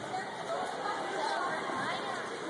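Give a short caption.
Ice rink ambience: a steady rushing noise with faint chatter of many distant voices mixed through it.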